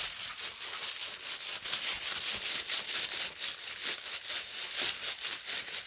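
Clear plastic protective sheet crinkling and rustling under hands smoothing it flat over a diamond-painting canvas: a dense, irregular run of crisp crackles.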